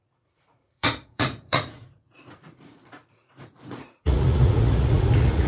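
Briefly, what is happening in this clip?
Hammer striking a steel chisel into a concrete floor slab: sharp metallic clinks in two quick groups of three with a few fainter taps, chipping through the concrete.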